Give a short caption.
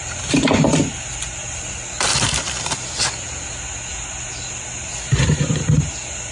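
Scattered knocks and clicks of tools and small objects being handled and set down on a wooden workbench, in a few short clusters.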